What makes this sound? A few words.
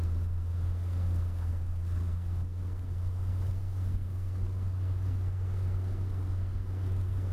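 car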